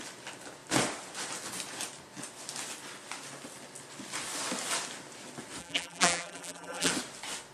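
A taped cardboard box being pulled open by hand: packing tape ripping and cardboard flaps scraping, with scratchy rustling and a few sharp rips, one about half a second in and two near the end.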